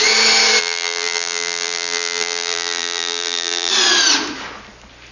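Cordless drill-driver running steadily under load as it drives a temporary steel screw into the wooden keelson and stem. Its motor whine sags slightly in pitch near the end and then stops about four seconds in.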